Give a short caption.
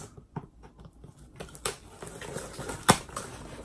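A cardboard box being opened: a knife slits its packing tape and the flaps are pulled open.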